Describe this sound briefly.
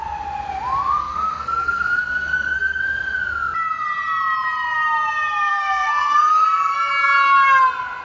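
Emergency vehicle sirens, including an ambulance's, sounding as the vehicles pass: wail tones sweeping up and down, at times two sirens overlapping.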